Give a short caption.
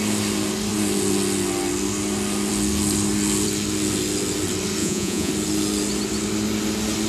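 A steady mechanical hum with a few held tones, from a motor or engine running in the background.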